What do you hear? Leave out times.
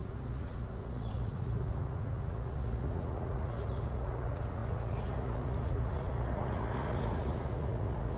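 Steady high-pitched drone of insects, holding on without a break.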